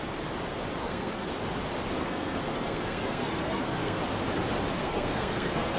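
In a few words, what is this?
floodwater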